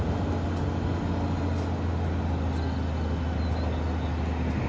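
Diesel engine of an eight-wheel tipper lorry running with a steady low drone while its hydraulic ram slowly raises the tipper body.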